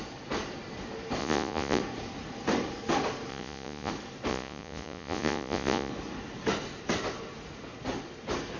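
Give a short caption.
Electric commuter train rolling past at low speed.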